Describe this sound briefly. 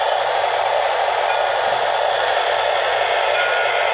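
Lionel S-2 steam turbine model locomotive with a Proto-Sound 2 upgrade running, giving a steady rushing hiss of turbine sound.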